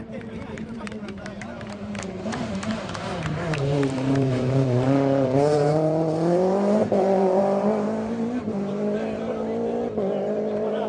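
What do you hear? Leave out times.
Rally car engines at racing revs as cars pass on a stage.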